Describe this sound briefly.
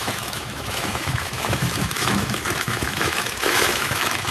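Clear plastic crinkling as hands roll up a bag of small diamond-painting drill packets against a countertop.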